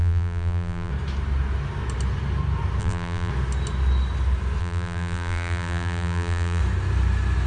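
Steady low background rumble, with a few faint, sharp clicks about two to three and a half seconds in.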